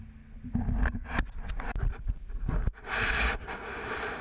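Wind buffeting the microphone on a kayak, with repeated knocks and scrapes against the hull. About three seconds in there is a short burst of rushing noise.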